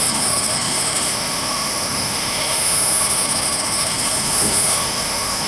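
Steady high-pitched chorus of night insects, crickets among them. A faint, brief distant noise comes about three and a half to four and a half seconds in.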